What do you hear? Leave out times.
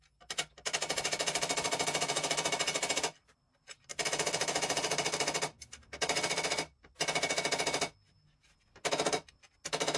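Small ball-peen hammer tapping rapidly on metal, in six runs of quick, even strikes with short pauses between, the brass rod pins of a knife handle being peened.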